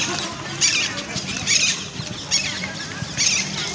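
Small birds chirping in short repeated bursts, about one a second.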